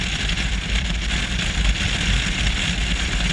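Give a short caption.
Touring motorcycle at steady highway speed, heard from the rider's position: an even rush of wind and road noise over a constant low rumble, with wind on the camera's microphone.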